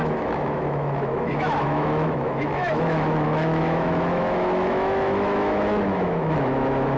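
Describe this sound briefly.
Fiat 126p rally car's air-cooled two-cylinder engine running hard under load, heard from inside the cabin.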